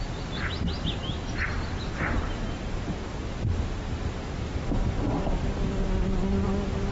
Soundscapes > Nature
nature in Norway
bee, fly, norway